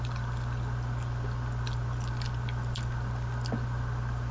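Close-up chewing and small mouth clicks of a person eating Cajun boudin sausage while pulling its casing apart by hand, with a sharper click about three seconds in. A steady low hum runs underneath.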